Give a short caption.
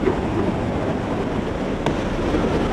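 Ocean surf washing steadily onto a beach, with wind on the microphone.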